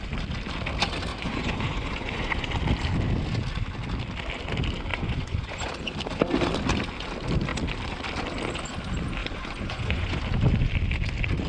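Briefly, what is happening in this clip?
Wind buffeting a helmet- or bike-mounted action camera's microphone, over the rumble, crunch and rattle of a mountain bike rolling down a rough dirt trail.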